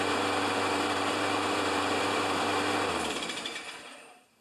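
Briggs & Stratton Quantum single-cylinder engine on a Craftsman push mower running steadily with its blade just tightened, then shut off about two and a half seconds in and winding down to a stop.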